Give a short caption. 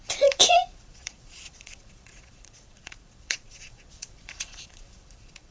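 Light metallic clicks and scrapes of a small key being worked in the lock of a locked notebook that will not open.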